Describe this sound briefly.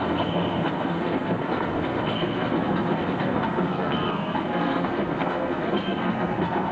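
A marching band playing in a large stadium, picked up loud and dense on a camcorder microphone.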